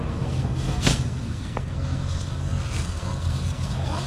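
Thin plastic shopping bag rustling and crinkling as it is opened and an item is slipped into it, over a steady low rumble of wind on the microphone. A sharp click about a second in.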